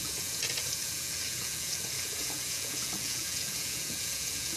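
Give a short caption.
Bathroom sink tap running steadily while hands are rinsed under it, with occasional splashes.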